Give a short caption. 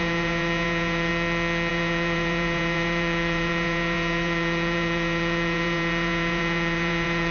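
Large Airstar Mongoose RC helicopter in flight, heard from a camera mounted on its nose: a loud, steady mechanical whine from its motor and rotor drive, holding one pitch.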